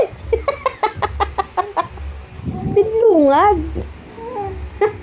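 Playful human vocal sounds: a quick run of about a dozen short clucks or tongue clicks, then a wavering, cooing call about three seconds in, and a few more clucks near the end.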